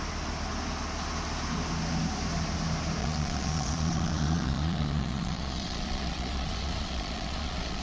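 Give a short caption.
Jangeer mini combine harvester running under load: a loud, steady drone of its engine and threshing machinery.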